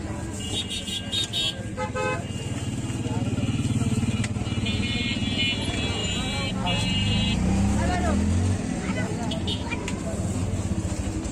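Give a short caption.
Street traffic.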